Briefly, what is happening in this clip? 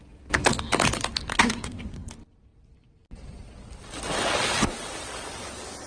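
A car tyre rolling over small brittle objects and crushing them: a quick run of sharp plastic cracks.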